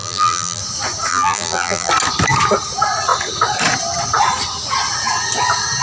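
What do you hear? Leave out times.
Chickens clucking.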